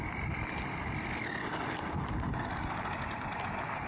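Wind buffeting the microphone, with the faint whine of an electric RC buggy's 2250 kV brushless motor as it drives in over gravel. The whine rises slightly during the first second and a half.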